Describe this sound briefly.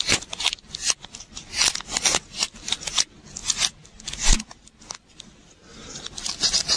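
Thin plastic wrapper being torn and peeled by hand off a ball-shaped toy lollipop: crinkling, tearing bursts.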